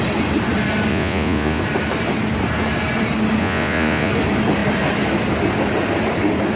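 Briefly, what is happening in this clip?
Freight train of loaded tank cars rolling past close by: a loud, steady rumble and clatter of steel wheels on the rails.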